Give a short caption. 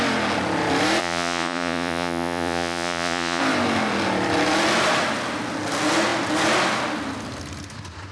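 Porsche 804 Formula 1 car's air-cooled 1.5-litre flat-eight blipped hard over and over.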